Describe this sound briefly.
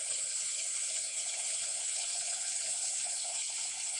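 Kitchen faucet running steadily into a plastic jar held under the stream in a stainless steel sink, filling the jar with water.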